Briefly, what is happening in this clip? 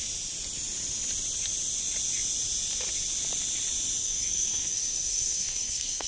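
Steady, high-pitched chorus of insects shrilling.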